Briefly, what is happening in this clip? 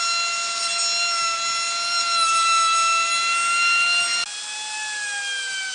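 Electric handheld router running with a high whine as its bit cuts along the edge of an end-grain wooden tabletop.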